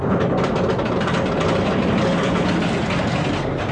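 Steel roller coaster train running along its track at speed: a loud, steady rumble.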